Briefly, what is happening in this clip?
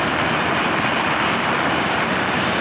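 CH-47 Chinook tandem-rotor helicopter running, a steady loud rotor and turbine noise.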